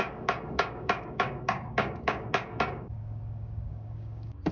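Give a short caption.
Engine-driven welder running steadily under the crackle of a stick-welding arc.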